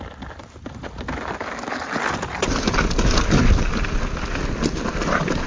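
Mountain bike rolling downhill over a loose rocky trail: tyres crunching and crackling on gravel and stones, with many small clicks and rattles. It gets louder about two and a half seconds in.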